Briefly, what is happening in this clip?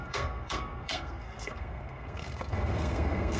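A ratchet and socket working the front brake caliper bolts.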